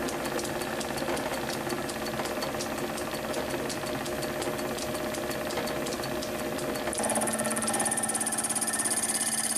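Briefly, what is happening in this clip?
Small metal lathe running with a slitting saw spinning on a mandrel in the chuck.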